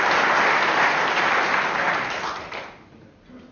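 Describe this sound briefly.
Audience applauding.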